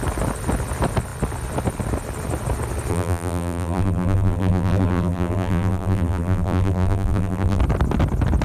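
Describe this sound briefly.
Gyrocopter in flight, its engine and propeller giving a steady droning hum.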